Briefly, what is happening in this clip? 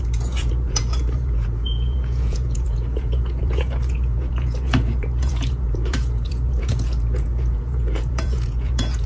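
A person chewing mouthfuls of beef and broccoli, with scattered small clicks and scrapes of a white plastic fork against the dish, over a steady low hum.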